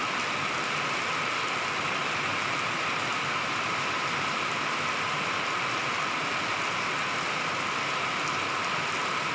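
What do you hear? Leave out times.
Heavy rain pouring down onto a paved street, an even, unbroken hiss.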